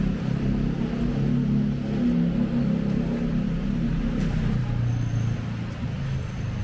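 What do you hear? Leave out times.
Busy city street ambience: road traffic rumbling past with indistinct voices of passers-by, under a constant deep rumble.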